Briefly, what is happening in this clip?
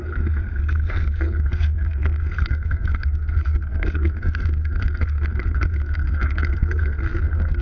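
Mountain bike riding over a snowy trail, heard from a camera mounted on the bike.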